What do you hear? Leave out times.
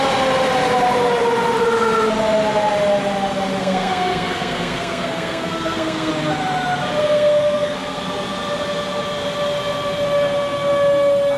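DB Class 425 electric multiple unit passing close by.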